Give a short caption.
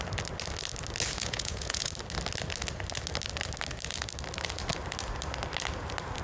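Wood fire crackling and popping, with dense irregular sharp pops over a low steady hiss of flame.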